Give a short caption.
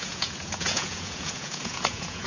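Outdoor ambience in dry leaf litter.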